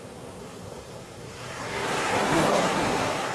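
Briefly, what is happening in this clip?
Ocean surf.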